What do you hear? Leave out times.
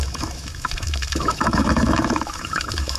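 Underwater ambience picked up by a diver's camera.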